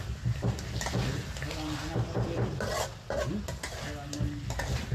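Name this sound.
frying food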